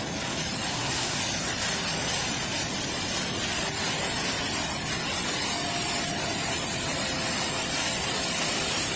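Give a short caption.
Tall waterfall pouring down a rocky cliff: a loud, steady rush of falling water.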